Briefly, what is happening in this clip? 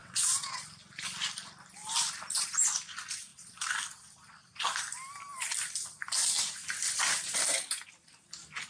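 Irregular crackling and rustling of dry leaves and gravel as feet move over the ground.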